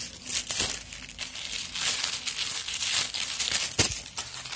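Plastic courier mailer bag crinkling as it is handled, with one sharp click about four seconds in.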